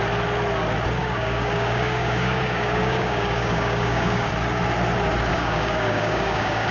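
Motor vehicle engine running steadily while driving, heard from inside the vehicle, with a steady whine that wavers slightly in pitch.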